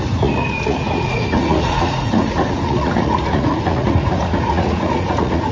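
Wooden spatula stirring ginger juice and palm sugar in an enamel saucepan on a gas stove: soft scrapes and light taps against the pan over a steady hiss of the liquid heating. The stirring dissolves the palm sugar as the ginger juice comes toward the boil.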